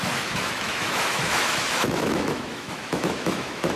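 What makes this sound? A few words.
firecrackers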